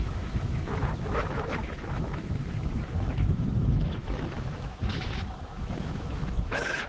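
Wind buffeting an outdoor microphone: a heavy, uneven low rumble with short hissing gusts, the strongest about six and a half seconds in.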